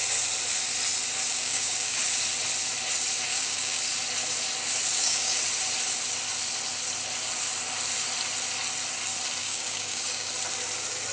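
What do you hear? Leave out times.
Ground onion-tomato masala with yogurt sizzling in mustard oil in an aluminium pan, stirred with a wooden spoon while the masala fries.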